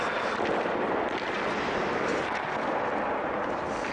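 Continuous scraping and clatter of ice hockey skates carving the ice close by, with scattered sharp clicks of stick and puck.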